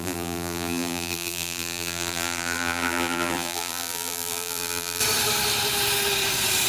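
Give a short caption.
A kid-sized motorbike's motor speeding up.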